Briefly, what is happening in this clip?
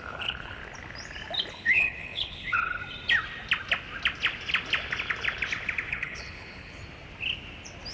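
Several songbirds chirping and singing, with repeated fast trills.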